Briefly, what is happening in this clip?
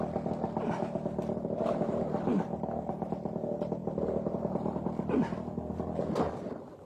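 Small outboard motor running at a steady pitch while the boat sits hung up on a log, with scattered knocks and scrapes from the hull.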